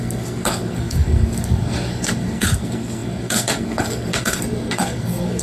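Metal spoons and forks clinking and scraping against ceramic dinner plates while eating: about eight sharp clinks, several in quick succession around the middle.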